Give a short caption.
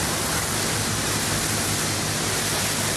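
Automatic car wash tunnel equipment running: cloth brushes and curtains turning with water spraying, a steady wash of noise.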